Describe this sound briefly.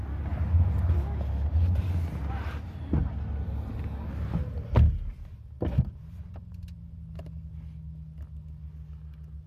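Phone-microphone rumble and handling noise with scattered clicks.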